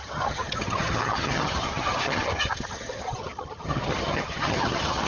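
A crowded flock of chickens clucking and calling over one another while they move about the pen, with one sharp click nearly two and a half seconds in.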